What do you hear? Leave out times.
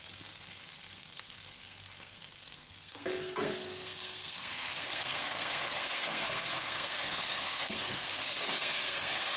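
Chicken frying in a hot metal pan.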